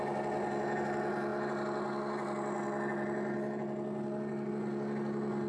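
Steady, unchanging engine drone of a radio-controlled scale model army truck, the simulated engine sound of its on-board sound module.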